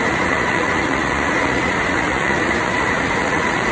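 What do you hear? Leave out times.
Steady machinery noise with a constant high whine, unchanging in pitch and level.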